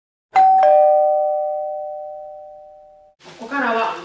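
Two-note ding-dong chime like a doorbell: a higher note, then a lower one about a third of a second later, both ringing out and fading over about three seconds. A voice starts speaking just as the chime dies away.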